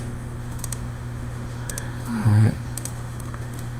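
Computer mouse clicking a few times, sharp single clicks placing the points of sketch lines, over a faint steady low hum. A brief voiced 'mm' about two and a half seconds in.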